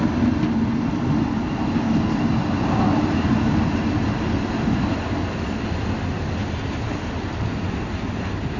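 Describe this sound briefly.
Train rolling slowly past behind DB class 212 and 216 diesel-hydraulic locomotives, their engines running with a steady low drone.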